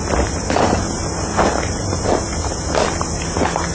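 Footsteps of a person walking through a house, a step roughly every half to two-thirds of a second, with a couple of sharper knocks near the end.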